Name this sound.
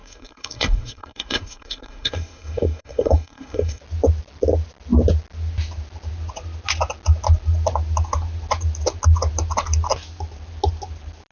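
scraper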